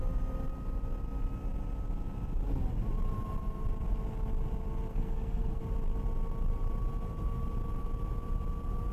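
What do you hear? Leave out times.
Supercharged Lotus Elise's four-cylinder engine heard from inside the cabin at racing revs.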